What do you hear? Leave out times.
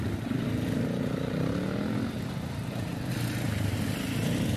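Enduro motorcycle engines running and revving as the bikes ride through a shallow river.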